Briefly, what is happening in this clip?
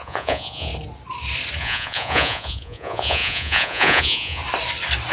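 Pages of a thick paperback book being turned by hand.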